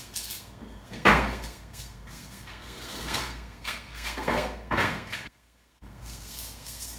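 A sharp thump about a second in, then several swishing, rustling sweeps as a large sheet of paper is laid down and smoothed by hand on a stainless steel table.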